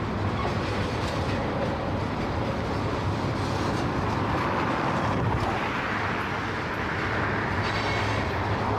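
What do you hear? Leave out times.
Freight cars of a mixed freight train, mostly tank cars, rolling past: a steady rumble and clatter of steel wheels on the rails.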